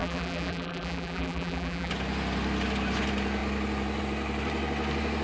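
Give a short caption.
Mercedes-Benz 1618 dump truck's turbo-diesel engine pulling while driving, heard from inside the cab, with a whistle from a 'pente' whistle insert fitted in the turbocharger.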